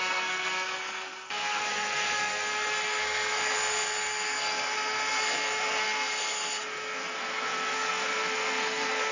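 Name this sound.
router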